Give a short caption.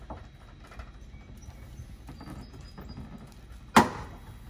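Plastic retaining clips of a BMW X4's rear bumper cover popping free as the cover is pulled hard at its edge.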